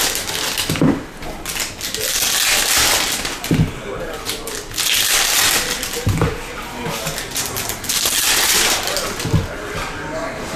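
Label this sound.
card pack wrapper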